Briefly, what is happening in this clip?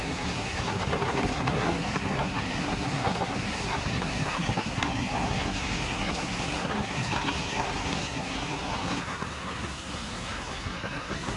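Wind gusting on the microphone aboard a moving passenger ferry, over a steady rush of engine and water noise.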